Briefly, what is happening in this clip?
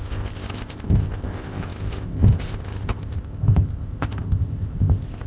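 Heavy rain hitting a car's windshield and roof, heard from inside the moving car: a dense stream of drop ticks over the low rumble of the car on the wet road.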